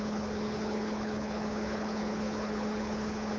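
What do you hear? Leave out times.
Steady machine hum with a constant droning tone and a fainter overtone above it, never changing in pitch or level.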